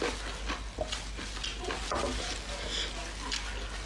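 Gloved hands tearing apart a large piece of cooked meat on the bone: plastic gloves crinkling and wet crackling clicks as the meat pulls away, with one sharper click about two seconds in.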